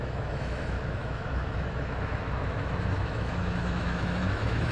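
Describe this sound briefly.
Highway traffic passing slowly on a slushy, snow-covered road.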